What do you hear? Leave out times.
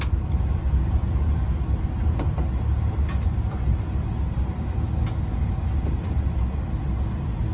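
A steady low rumble runs throughout, with a few light clicks of wires and wire connectors being handled at an electrical box.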